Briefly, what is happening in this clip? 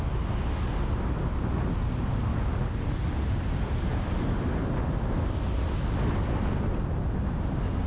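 Wind buffeting the microphone of a camera on a moving car, mixed with road and tyre noise.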